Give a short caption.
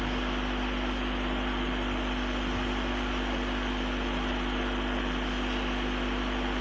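Steady background hum and hiss with no other events: a constant low hum with a few higher hum tones over an even hiss.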